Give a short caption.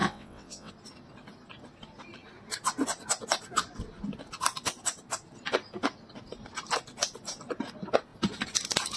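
Close-miked chewing of crisp raw lettuce and vegetables: a long series of sharp, wet crunches.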